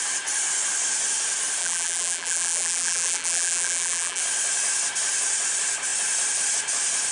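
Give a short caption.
Hose-fed paint spray gun spraying coating onto a wall.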